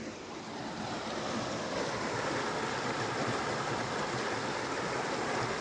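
River water rushing over rocks in a narrow rocky channel: a steady rushing noise that grows a little over the first two seconds and then holds even.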